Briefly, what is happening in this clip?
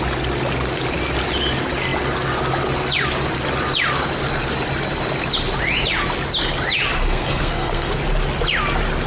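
Water pouring and trickling steadily from a small pump's clear plastic tube onto toy tractor models, over a steady faint high whine. Birds chirp in two short spells of quick falling calls.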